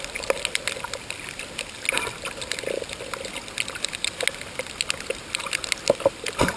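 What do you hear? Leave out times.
Underwater ambience on a coral reef through a GoPro's waterproof housing: a quiet, muffled wash scattered with sharp clicks and crackles, a few of them much louder than the rest.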